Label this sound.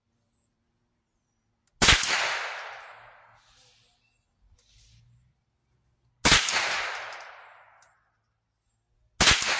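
rifle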